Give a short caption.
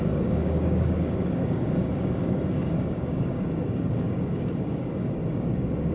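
Steady road noise heard from inside a moving car: a low engine and tyre rumble at cruising speed.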